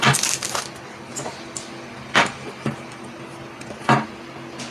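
A few sharp plastic clicks and knocks as a new panel air filter with a black plastic frame is handled: a quick run of clicks at the start, then single knocks about two and four seconds in.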